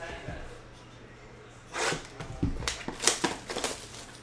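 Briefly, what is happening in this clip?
A cardboard trading-card box being handled and torn open: scattered rustling with several sharp cracks and tearing snaps.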